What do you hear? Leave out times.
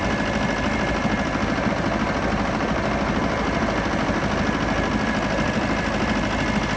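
Pasquali 996E tractor engine running steadily under way on the road while towing a trailer loaded with gravel.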